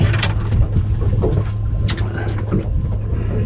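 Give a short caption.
Sounds aboard a small fishing boat at sea: a steady low hum and water against the hull.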